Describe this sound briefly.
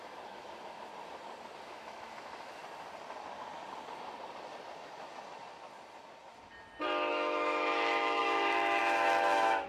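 Long freight train rolling by, a steady rumble of wheels on rail with a faint steady whine.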